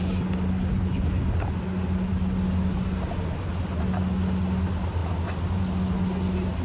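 Steady low mechanical hum, even in pitch, with light background noise and a faint click or two.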